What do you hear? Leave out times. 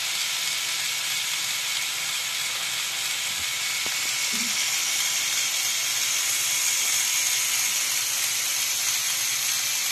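Lego Technic 8258 crane truck's small electric motor and its modified, lower-ratio gear train whirring steadily as the crane arm moves.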